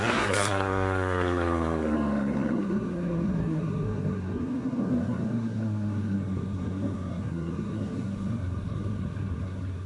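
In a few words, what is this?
car exhaust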